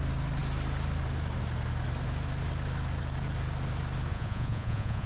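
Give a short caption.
Construction machinery engine running steadily under a hissing rush of noise.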